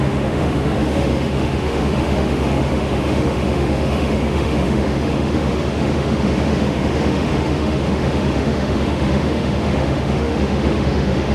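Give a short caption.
Rotax 912ULS flat-four engine and propeller of a Merlin ultralight running steadily in flight, heard from inside the open-framed cockpit with airflow noise.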